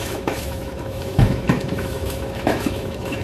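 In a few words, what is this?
cooking pot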